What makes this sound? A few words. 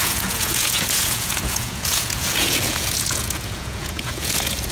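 dry vegetation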